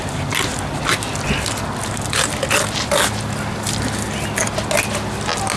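Fillet knife slicing a salmon fillet off the backbone, crunching through the rib bones in a string of irregular sharp clicks and crackles.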